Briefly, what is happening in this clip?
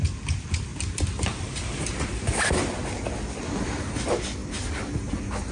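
Scattered light taps and clicks.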